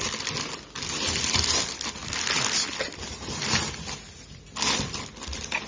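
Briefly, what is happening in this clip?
Clear plastic wrap crinkling and rustling as it is handled and pulled off a robot vacuum, in irregular stretches with short pauses between them.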